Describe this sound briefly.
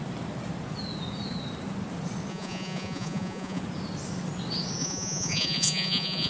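Birdsong.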